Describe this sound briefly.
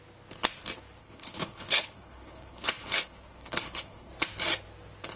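Kitchen knife dicing green sweet pepper on a cutting board.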